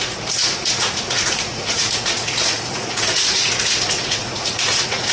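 Plastic food packaging crinkling and rustling in the hands, many quick crackles, as a stubborn bag is pulled and worked to get it open.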